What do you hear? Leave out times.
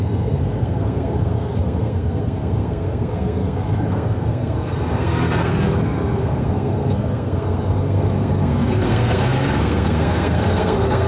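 Steady low rumble inside a car's cabin while it sits stopped or creeping in traffic.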